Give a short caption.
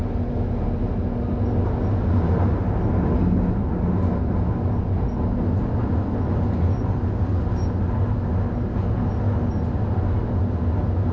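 Hakodate city tram running along the street, heard from inside the car: a steady low rumble of wheels on rail with a steady hum.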